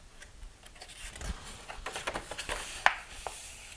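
A picture-book page being turned by hand: light taps and clicks of fingers on paper, with a soft rustle of the page about halfway through.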